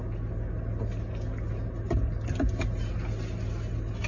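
Steady low hum inside a parked car, with a sharp knock about two seconds in and a softer one half a second later as a fountain-drink cup is set down and he reaches across the seat.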